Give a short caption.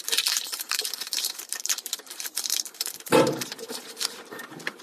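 Self-adhesive marble-print wallpaper being peeled from its backing and pressed down by hand: irregular crackling and crinkling of the paper.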